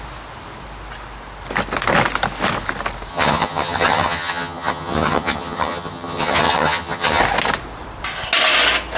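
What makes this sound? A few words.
charcoal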